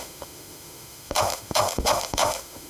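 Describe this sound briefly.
Fingertip taps while typing on a smartphone's on-screen keyboard, in quick irregular clusters of short knocks.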